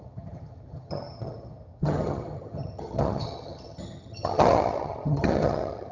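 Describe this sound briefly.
Squash rally.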